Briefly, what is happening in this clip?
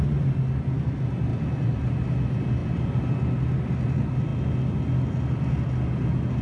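Cabin noise of a high-wing airliner on final approach: a loud, steady low drone with thin engine whines that slowly fall in pitch.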